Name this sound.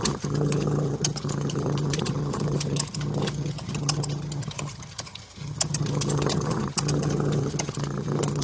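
cat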